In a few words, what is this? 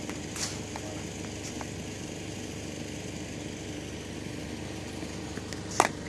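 cricket bat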